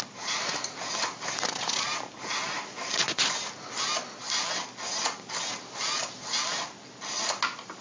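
Remote-controlled robotic toy dinosaur's motors whirring in short repeated bursts, about two a second, as it moves its head and body. A sharp click about three seconds in is the loudest sound.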